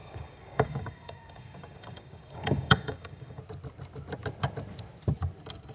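Irregular light clicks and knocks of metal parts and thumb screws being handled and fitted onto a hand-operated flooring push/pull jack, setting it back to pull mode.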